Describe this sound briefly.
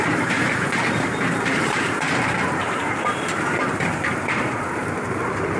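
Steel ladle knocking and scraping against a large iron wok in a quick, uneven rhythm while shredded cabbage is stir-fried, over a steady hiss from the gas burner and frying.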